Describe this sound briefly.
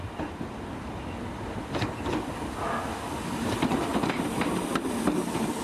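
Southern Class 313 electric multiple unit running slowly past, its wheels clicking and clattering over rail joints and pointwork. The sound builds as it approaches and fades as it draws away.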